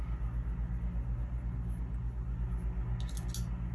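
Hands handling and pinning knit fabric, with a few short clicks a little over two and a half seconds in, over a steady low hum.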